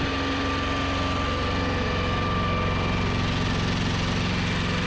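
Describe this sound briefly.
Small Kubota compact tractor's diesel engine running steadily under way on the road.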